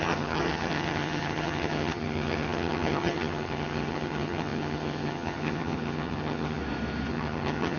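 HB-E300 series hybrid railcar running, heard from inside the car: a steady rumble of wheels on rail with a faint whine and a few sharp clicks over rail joints, easing slowly in loudness.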